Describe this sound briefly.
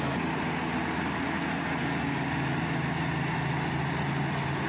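Shantui SD16 crawler bulldozer's diesel engine running steadily under load as the blade pushes wet mud.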